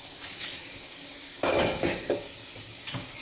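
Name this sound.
pouring water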